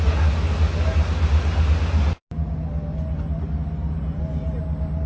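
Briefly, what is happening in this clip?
Steady low rumble with faint, indistinct voices in the distance.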